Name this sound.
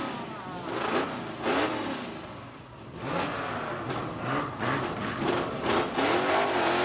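race car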